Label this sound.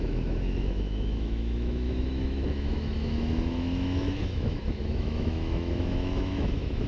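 motorcycle engine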